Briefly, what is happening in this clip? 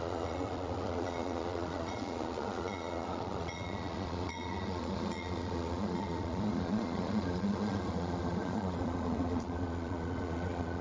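Freight train passing.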